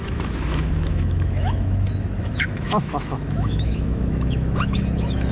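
Short, high, wavering animal calls, about two seconds in and again near the end, over a steady low rumble, with a few sharp clicks.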